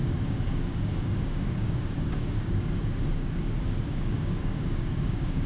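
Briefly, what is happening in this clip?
Boeing 777-200ER cabin noise at a window seat beside the wing's Pratt & Whitney PW4090 turbofan during the approach descent: a steady deep rush of engine and airflow. Faint high whines slide up and down in pitch now and then.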